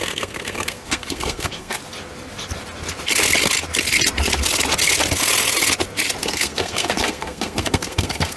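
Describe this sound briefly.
Desoldering on a TV power-supply circuit board: a soldering iron and hand tools scraping and clicking against the board and its solder joints.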